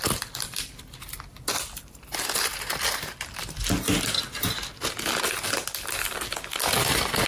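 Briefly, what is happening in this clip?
Hands handling small paper and plastic craft toys: irregular crinkling and tearing noises in bursts.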